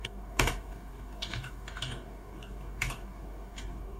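Computer keyboard keys being typed, faint and scattered, about half a dozen separate keystrokes, while a terminal command is entered.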